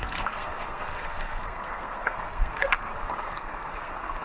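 River water gurgling and trickling around a canoe as it moves down the river, with a few faint small ticks of water.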